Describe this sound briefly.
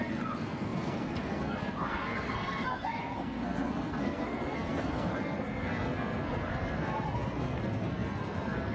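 Bobsled roller coaster train running through its open steel trough, a steady rumble from the wheels, with riders' distant shouts and screams over it a few times.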